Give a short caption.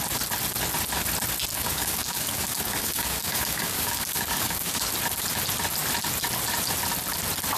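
Light freezing rain falling on ice-coated trees and ground: a steady hiss scattered with many small ticks of drops striking ice.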